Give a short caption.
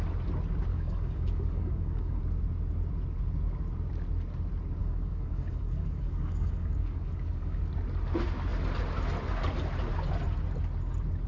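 Steady low engine rumble of a boat.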